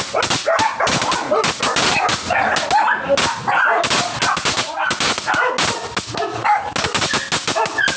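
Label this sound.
firework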